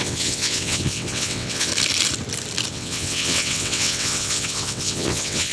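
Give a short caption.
Crinkling and rustling, dotted with many small clicks and taps, as a plastic Blu-ray case and its cardboard slipcover are handled and slid across a fabric bedspread.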